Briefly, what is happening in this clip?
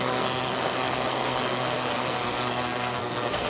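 Road vehicle's engine running at road speed under a steady wash of tyre and wind noise.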